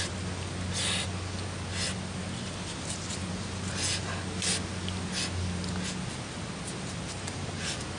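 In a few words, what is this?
knife cutting fruit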